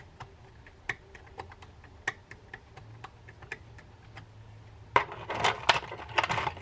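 Small metallic ticks of a screwdriver working the steel bridge screws of a vintage Ocean City 6051 fishing reel, irregular, about one or two a second. About five seconds in comes a louder, quick run of metal clinks and rattles as the screws and the screwdriver are handled on the bench.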